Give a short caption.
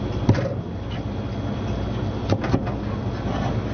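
A kitchen knife cutting through pufferfish flesh and tapping on a plastic cutting board, giving scattered short clicks and knocks. Under it runs a steady machine hum with a faint high whine.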